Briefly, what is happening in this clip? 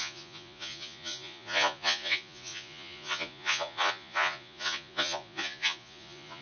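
A deck of Spirit Animal Oracle cards shuffled by hand: a continual run of soft, irregular card slaps and flicks.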